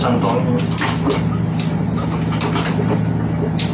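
Small scattered clicks and rattles of a key working a lock on a refrigerator door, over a steady low hum of the ship's machinery.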